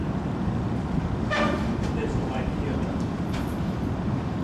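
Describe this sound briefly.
Steady background noise.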